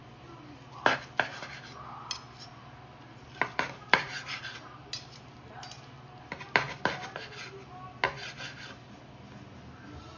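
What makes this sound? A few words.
cutlery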